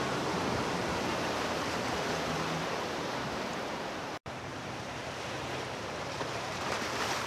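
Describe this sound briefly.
Powerboats passing close: the rushing wash of hull and wake through the water, with wind on the microphone, over a steady low engine drone. First an outboard center-console boat at speed.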